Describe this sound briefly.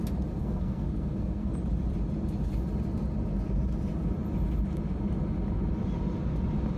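Airbus A320 cabin noise while taxiing: a steady low rumble of the jet engines at idle and the airframe rolling over the taxiway, with a faint steady whine above it.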